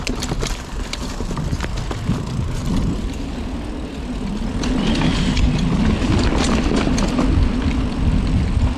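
Mountain bike riding along a dirt trail: a steady low rumble of wind and tyre noise on the microphone, with sharp knocks and rattles from the bike over rough ground, growing louder about halfway through.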